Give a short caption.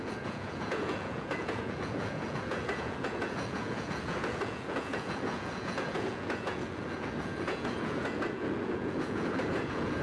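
CN freight train's tank cars and boxcars rolling past close by: steady noise of steel wheels on rail, with a rapid clickety-clack of wheels over the rail joints.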